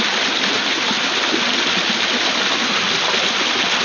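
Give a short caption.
Small waterfall pouring over rocks into a shallow pool, a steady, unbroken rush of water.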